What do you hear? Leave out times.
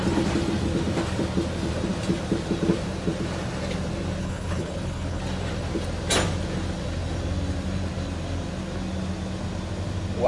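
Trackmobile railcar mover's diesel engine working hard as it moves a cut of covered hopper cars, its pitch shifting.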